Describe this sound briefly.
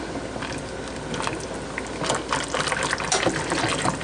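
A red silicone-coated whisk stirring a thick cheese sauce in a stainless steel saucepan.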